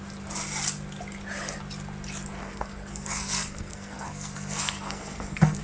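Siberian husky puppy nibbling and licking the flesh of a watermelon slice: a handful of faint, short wet bites about a second apart, over a steady low hum.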